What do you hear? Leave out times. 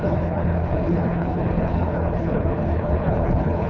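Honda Forza 300 scooter's single-cylinder engine running at a steady cruise, mixed with wind and road noise.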